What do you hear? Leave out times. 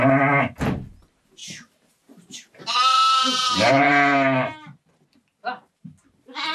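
Farm livestock, sheep or goats, bleating.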